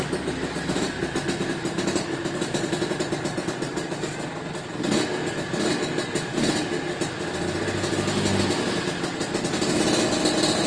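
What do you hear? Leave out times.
Suzuki TS125's two-stroke single-cylinder engine running through its exhaust: idling.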